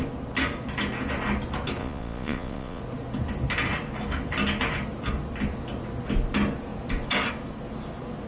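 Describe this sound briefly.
Irregular small metallic clicks and scrapes, in scattered clusters, as LP burner orifices are threaded into a gas range's cooktop burner base by hand and snugged with a small 7 mm wrench.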